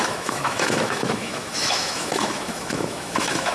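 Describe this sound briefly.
Tennis rally on a grass court: rackets strike the ball, each hit a sharp pop.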